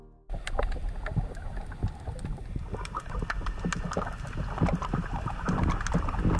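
Underwater sound picked up by a camera in its waterproof housing: a low, rough rumble of moving water with many sharp clicks and crackles, starting abruptly about half a second in and cutting off at the end.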